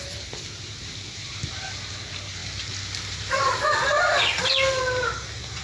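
A rooster crows once, about two seconds long, starting about three seconds in and ending on a held note.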